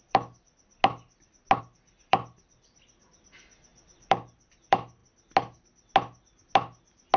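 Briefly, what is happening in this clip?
A hand-held pounding stone striking hard hog plums (amda) on a grinding board to crack them.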